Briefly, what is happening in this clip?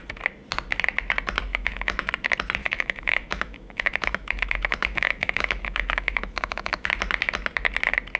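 Fast, continuous typing on a mechanical keyboard with Gateron Oil King linear switches, a thocky switch, in a Meletrix Zoom 75 with an aluminium case, polycarbonate plate and gasket mount, fitted with XDA-profile PBT keycaps. The keystrokes come in dense runs with a few brief pauses.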